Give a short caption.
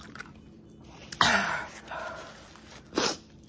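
Someone eating soupless spicy instant noodles with chopsticks.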